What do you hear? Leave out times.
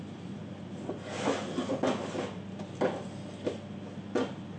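Kitchen knife knocking on a cutting board while slicing a chicken breast, about six sharp knocks at uneven intervals.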